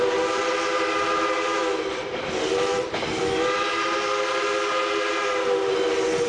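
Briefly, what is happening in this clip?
Steam locomotive's chime whistle blowing two grade-crossing signals, each a series of long blasts with one short one, long-long-short-long. Between the signals, the coach's wheels clack and rumble over the rail joints.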